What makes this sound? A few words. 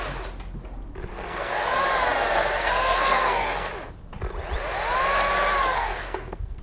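chainsaw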